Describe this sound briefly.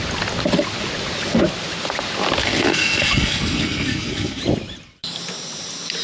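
A plastic kayak moving on a river: water rushing against the hull with wind on the microphone, and a few short knocks on the hull.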